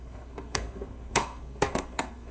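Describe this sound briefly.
Plastic Lego Technic parts clicking and knocking as pieces are pressed into the model and handled, in irregular clusters of sharp clicks.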